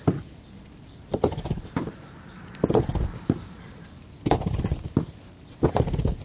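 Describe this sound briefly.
Small clicks and light knocks of a smartphone being reassembled by hand: plastic internal covers clipped in and small screws driven with a precision screwdriver.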